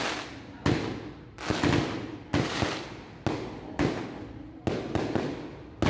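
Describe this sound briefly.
Fireworks display.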